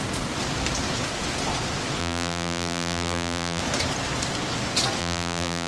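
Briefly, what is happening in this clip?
Steady rain falling on ginkgo leaves, an even hiss.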